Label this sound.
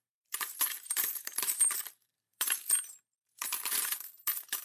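coins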